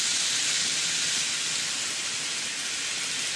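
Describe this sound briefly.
N-scale E3-series Shinkansen model trains running on the layout track: a steady hissing rush of wheels and motors.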